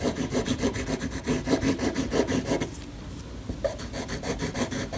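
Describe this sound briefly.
Black felt-tip marker scribbling on paper in quick back-and-forth strokes, filling in a solid black area. It pauses briefly now and then, with a couple of soft knocks in the later part.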